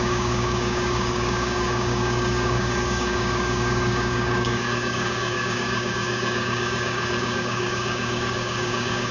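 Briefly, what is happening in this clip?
Electric potter's wheel motor running with a steady hum while a metal trimming tool scrapes shavings off the turning leather-hard porcelain.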